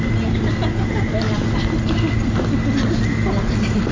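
Footsteps on brick pavers, with voices talking in the background and a steady hum.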